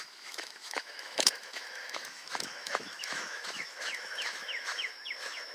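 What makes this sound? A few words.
footsteps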